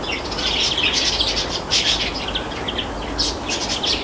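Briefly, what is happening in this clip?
European greenfinches chirping and twittering in repeated bursts of high calls with short pauses between them.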